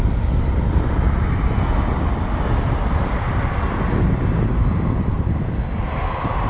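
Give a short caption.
Boeing 757-200 freighter's twin jet engines at takeoff thrust through the takeoff roll and lift-off: a steady, loud jet roar with a deep rumble and a faint high whine. It gradually fades as the jet climbs away.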